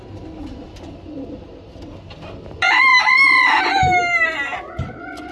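A rooster crows once, starting about three seconds in: a loud, drawn-out call that falls in pitch and trails off over about three seconds. Pigeons coo softly underneath.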